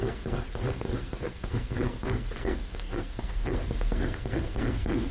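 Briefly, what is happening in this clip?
Hobby knife blade scoring a fiberglass rocket fin in quick, repeated short scratching strokes, cross-hatching the fin's root area so the epoxy will have something to grip.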